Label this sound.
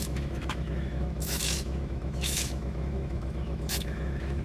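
spray can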